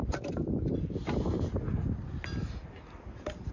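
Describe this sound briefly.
Axe splitting firewood on a log chopping block.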